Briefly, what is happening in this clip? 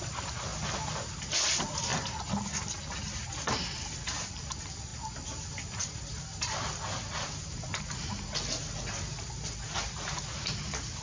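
A handful of sharp knocks and taps from a monkey moving on a wooden roof beam.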